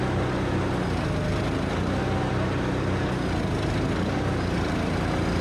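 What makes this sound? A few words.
engine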